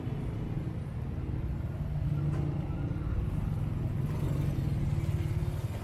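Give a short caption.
Car engines running in street traffic, a steady low hum, with heavy rain falling on the street.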